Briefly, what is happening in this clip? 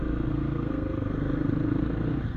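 Off-road vehicle engine running steadily on a dirt trail.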